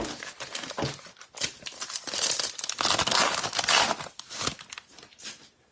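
Silver foil wrapper of a football trading-card pack crinkling and tearing as it is opened by hand, in irregular crackles, loudest about midway and dying away near the end.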